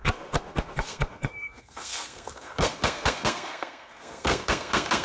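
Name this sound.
pistol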